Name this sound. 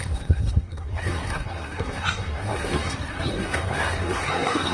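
water splashing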